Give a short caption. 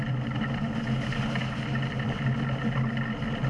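PKP Tkt48 steam tank locomotive running, heard close from its side: a steady mechanical hum of several level tones.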